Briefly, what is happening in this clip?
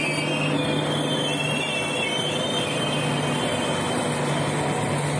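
Passenger train coaches rolling slowly past on the adjacent track.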